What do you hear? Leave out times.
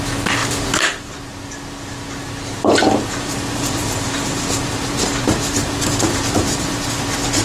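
Cotton swab scrubbing the metal mechanism plate of a Rolleicord shutter.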